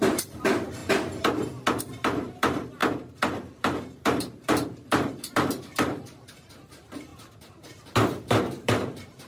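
Hammer blows on the truck's steel bodywork, struck in a steady rhythm of about two to three a second; after a short pause, four harder blows come in quick succession.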